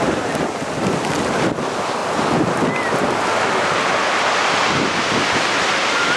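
Strong wind buffeting the microphone over the steady wash of rough surf breaking against a sea wall.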